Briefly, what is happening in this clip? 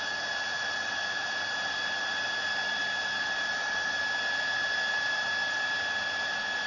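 A hairdryer runs continuously, blowing hot air with a steady whine over the rush of air.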